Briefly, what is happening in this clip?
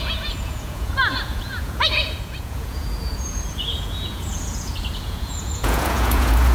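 Birds calling outdoors: sharp, short chirps in small clusters, with fainter high calls between.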